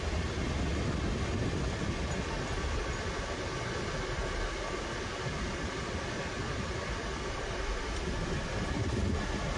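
Car interior noise while driving slowly: a steady low rumble of engine and tyres with a constant hiss, heard from inside the cabin.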